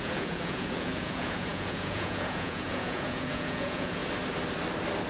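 Steady engine-room machinery din aboard a passenger ferry: a dense, even mechanical roar with a constant low hum running through it.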